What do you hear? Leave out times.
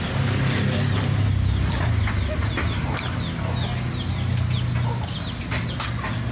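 Chickens clucking now and then over a steady low hum, with a few sharp clicks.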